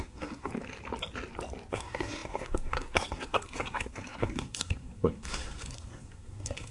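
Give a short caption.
Close-miked chewing of pepperoni pizza with thick baked crust.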